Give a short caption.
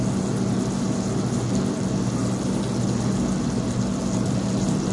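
Steady background hiss with a low hum and no distinct event.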